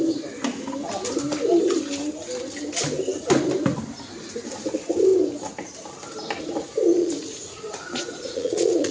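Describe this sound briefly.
Rock pigeons cooing over and over in low, repeated phrases.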